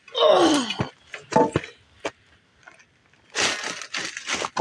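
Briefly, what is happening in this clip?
Irregular crunching, rustling and knocking as a heavy mechanical warning siren is lifted and set back onto its mount, mixed with close handling noise from the hand holding the phone.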